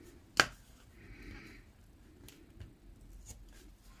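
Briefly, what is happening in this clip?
Hands working paper and double-sided tape: rustling, short cutting or peeling strokes and small clicks.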